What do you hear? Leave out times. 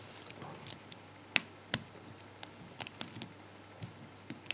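Lock pick and tension wrench working the pin tumblers and plug of an ABUS Titalium padlock: small, sharp metallic clicks at irregular intervals, a dozen or so.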